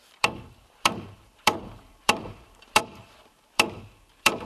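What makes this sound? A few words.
hammer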